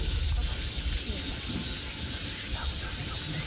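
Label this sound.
crow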